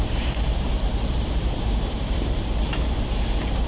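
A few faint, sharp clicks over a low steady room hum: a person biting and chewing a crispy air-fried steak fry.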